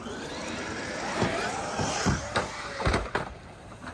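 Traxxas Maxx RC monster trucks running hard over a concrete skatepark: brushless electric motor whine rising and falling as they throttle up and jump, tyres rushing on the concrete, and several hard knocks between about one and a half and three and a half seconds in as they land and hit the ramps.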